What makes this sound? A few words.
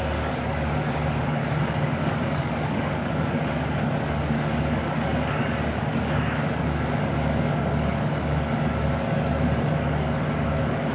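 boat engine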